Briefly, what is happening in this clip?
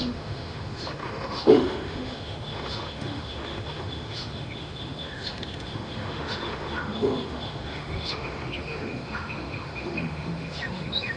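Ducklings peeping: many short high-pitched calls, some in quick runs.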